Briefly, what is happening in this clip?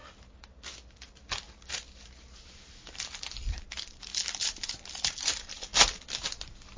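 Plastic trading-card pack wrapper being torn open and crinkled in the hands.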